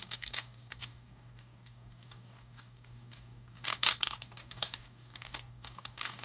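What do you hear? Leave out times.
Foil wrapper of a Pokémon trading-card booster pack being torn open and crinkled by hand: irregular crackling rustles.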